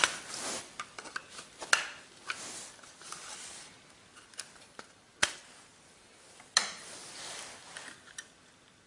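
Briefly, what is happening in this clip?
Irregular clicks, taps and scrapes of hard plastic parts of an analog multimeter being handled and taken apart with a small screwdriver: the case, circuit board and clear meter cover knocking and rubbing.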